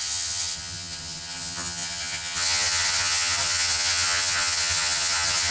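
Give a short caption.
Whole spices sizzling in hot oil in a kadai.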